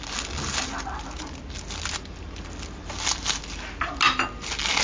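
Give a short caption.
Cellophane wrapping and paper packets of firecrackers crinkling and tearing as they are cut with scissors and unwrapped by hand, with scattered snips and clicks.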